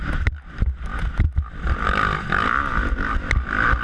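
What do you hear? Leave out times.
Kawasaki KX250F four-stroke single-cylinder motocross engine running hard under racing throttle, its note rising and falling and dropping away briefly several times, mixed with heavy wind buffeting and crackling on the helmet-mounted microphone.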